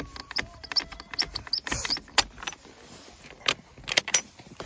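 Metal barrel bolt latch on a wooden coop door being slid and rattled open, then the door pulled open: a run of sharp clicks and knocks, with a brief scraping rush about one and a half seconds in.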